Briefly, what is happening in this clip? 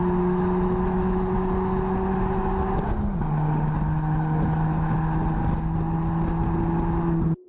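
A 2018 Ford Fiesta ST's turbocharged 1.6-litre four-cylinder through an aftermarket Thermal R&D cat-back exhaust, run hard at full throttle on a race track: the engine note climbs and drops back at each of several upshifts.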